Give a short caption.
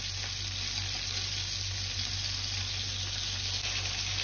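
Small whole river fish shallow-frying in hot oil in a pan, sizzling steadily, with a metal spoon moving them about.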